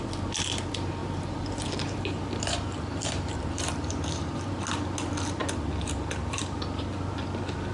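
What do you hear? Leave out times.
A person chewing and biting into a steak taco in a hard ranch taco shell. Quiet chewing is broken by scattered crunches.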